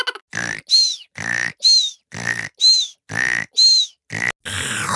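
An animal grunting over and over, about once a second, with a short high squeaky whistle after each grunt, five times in a row.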